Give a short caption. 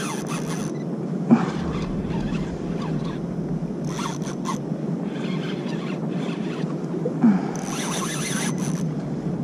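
Fishing reel buzzing in three short bursts, over a steady rushing background of water and wind.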